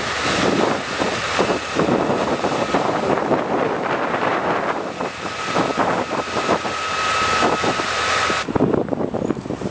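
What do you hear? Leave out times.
Fire-scene ambience: a steady rushing noise with a faint steady whine from fire-engine pumps and hose jets.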